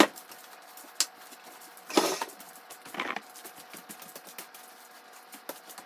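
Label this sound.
broom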